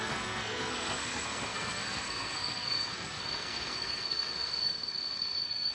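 Passenger coaches rolling past on the rails, a steady rushing wheel-and-track noise with a thin, high, steady wheel squeal that sets in about one and a half seconds in and holds.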